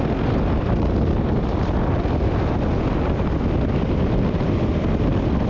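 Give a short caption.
Dirt bike engine running under throttle while riding at speed, mixed with heavy wind buffeting on the microphone.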